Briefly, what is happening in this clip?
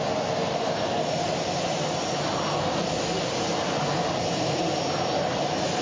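Kärcher WD 2 wet-and-dry vacuum cleaner with a 1200 W motor running steadily, with a high whine, while its floor nozzle is drawn over a soaked carpet, sucking up the water.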